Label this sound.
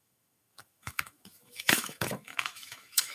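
book page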